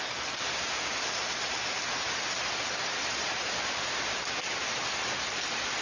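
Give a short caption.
Heavy tropical rain falling steadily onto standing water and foliage, a dense even hiss with a few sharper drop ticks now and then.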